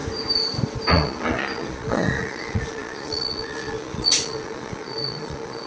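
Soft, scattered rustling and handling of gown fabric as sleeves are fitted, over a faint steady hum.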